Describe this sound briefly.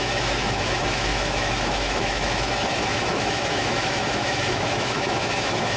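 Samsung WD136 direct-drive front-loading washer-dryer in its wash phase, the drum turning wet laundry in water.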